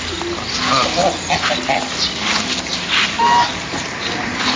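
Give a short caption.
Ducks calling softly: faint, short, scattered calls and clicks.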